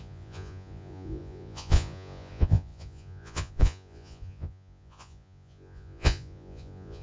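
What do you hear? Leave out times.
Scattered sharp metal clicks and taps of a lock pick and tension wrench working the pins in the core of a cheap stainless-steel disc padlock.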